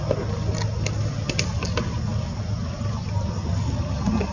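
Ambience: a steady high-pitched whine over a low rumble, with a few sharp clicks in the first two seconds.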